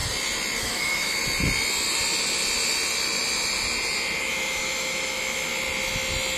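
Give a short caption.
Handheld electric massager running against a patient's back for chest physiotherapy.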